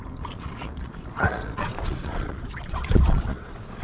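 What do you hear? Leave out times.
Handling sounds at a plastic fishing kayak: irregular knocks and clatter of gear against the hull, with short splashes of water as a redfish held on a lip-grip is worked in the water and released.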